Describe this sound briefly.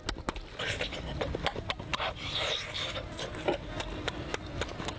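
Close-up eating of roasted pig leg.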